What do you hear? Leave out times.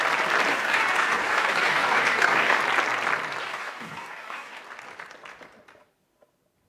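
A hall audience applauding.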